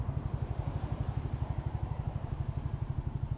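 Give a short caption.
BMW C400GT scooter's single-cylinder engine idling steadily while stopped, with other traffic around.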